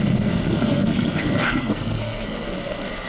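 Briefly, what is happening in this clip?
Scuba diver breathing through a regulator underwater.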